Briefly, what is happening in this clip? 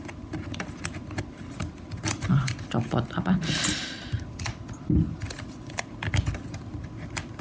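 Stiff plastic strapping band clicking and rustling as the strips are handled and tucked through the woven corners of a basket, in many small irregular ticks.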